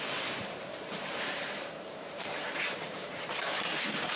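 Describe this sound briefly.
Plastic laminating film and paper prints rustling and crackling as they are handled and fed against a cold laminating machine's rubber roller, with irregular sharp clicks and a couple of louder knocks.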